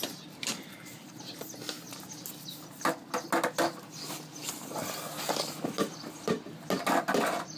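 Handling noise close to the microphone: irregular sharp knocks and taps with rustling, as a person reaches in beside it and then sits down.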